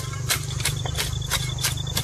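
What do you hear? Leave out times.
Irregular knocks and taps of a wooden pole tamping earth around a bamboo post.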